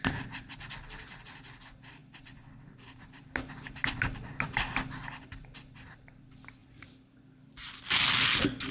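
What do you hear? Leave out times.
Felt-tip marker scratching on paper close up as a mandala is coloured in, in short strokes with quiet gaps. There are louder stretches of scratching and paper rustling a few times.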